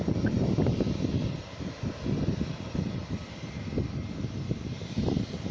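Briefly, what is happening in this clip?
AirAsia twin-engine jet airliner taxiing and turning onto the runway, its engines a continuous low, uneven rumble at taxi power.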